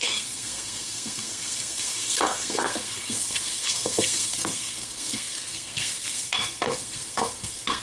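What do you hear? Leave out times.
A wooden spoon stirs and scrapes chopped onions through flour frying in oil in a stainless steel pot. A steady quiet sizzle runs under irregular knocks and scrapes of the spoon against the pot.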